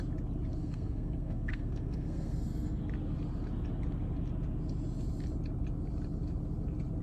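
A person chewing a mouthful of soft carrot cake with cream cheese frosting and licking frosting from her fingertips: faint, scattered wet mouth clicks over a steady low hum.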